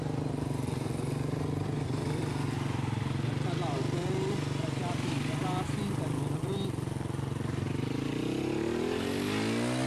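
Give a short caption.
Suzuki GSX-R 750 inline-four engine running at steady moderate revs as the motorcycle threads a slow cone course.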